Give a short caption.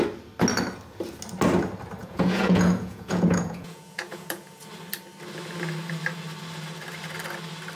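Irregular metal clicks, knocks and clanks from hand tools and sheet-metal parts as an old rusty refrigerator is taken apart.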